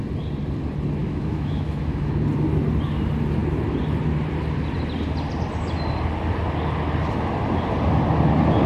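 Pasture ambience: a steady low engine-like hum, a bird chirping at regular intervals of about a second, and the rustle of a mare grazing close by, louder near the end.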